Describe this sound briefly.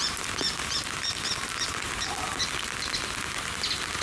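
Light rain pattering and dripping, with many sharp single drips throughout.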